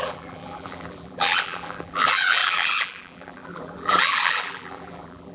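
Macaws squawking: loud calls about one and a half seconds in, a longer one from just after two seconds to about three, and another just after four seconds.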